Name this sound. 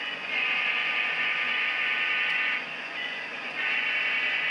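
model train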